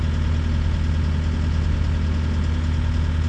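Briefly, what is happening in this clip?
Diesel engines idling steadily.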